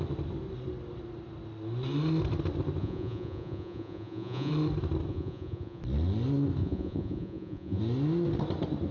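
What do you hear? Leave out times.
Porsche Cayenne E3 3.0T's turbocharged 3.0-litre V6 revved repeatedly while standing still, through an ARMYTRIX valvetronic exhaust with decatted downpipe.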